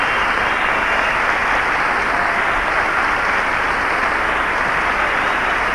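Large audience applauding, a steady even clatter of clapping.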